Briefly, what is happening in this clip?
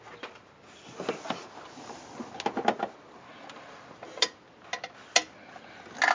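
Handling noise from hands working in an engine bay.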